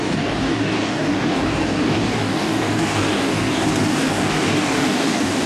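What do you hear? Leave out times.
Engines of a pack of racing go-karts running together at speed, a loud, steady, dense drone of many small engines.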